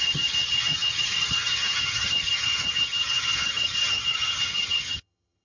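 Clocky wheeled alarm clock sounding its alarm, a rapid, shrill, evenly pulsed beep at one pitch, while it drives itself across the floor. The beeping cuts off suddenly about four and a half seconds in.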